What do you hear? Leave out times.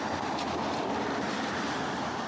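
A vehicle passing along a rain-wet street.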